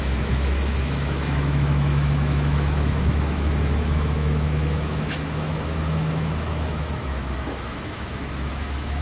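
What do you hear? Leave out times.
Diesel engine of an Alstom Coradia LINT railcar (DB class 623) working hard as the train pulls away.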